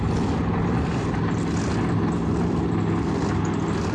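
Monster truck engine running loud at a steady, held pitch as the truck drives along the track.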